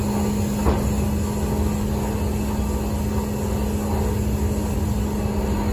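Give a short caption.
Steady hum of a ferry's engines and onboard machinery, a constant low tone over a rumble and a hiss.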